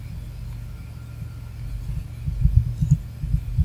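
A steady low electrical hum on the recording, with a few dull low thumps in the second half.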